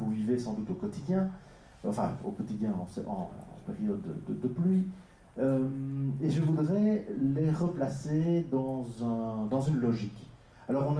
Namur, Belgique - Seminar
A seminar about agricultural erosion, flooding and sludge disasters. Orator is very specialized in this thematic.